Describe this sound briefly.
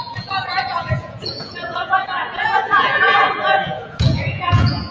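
A basketball is dribbled on a hardwood gym floor with a few voices calling out.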